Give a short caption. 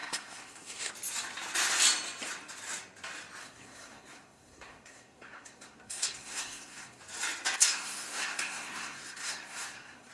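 Steel gate bars clattering and knocking against each other and the frame as they are handled and set in place.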